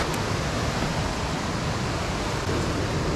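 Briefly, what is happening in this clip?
Water rushing down a small rocky creek cascade.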